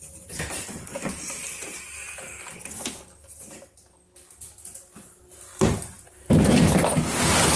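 Rustling and scraping of nonmetallic electrical cable being pulled and fed through wood wall framing, with a sharp knock about six seconds in and a louder scuffing rustle near the end.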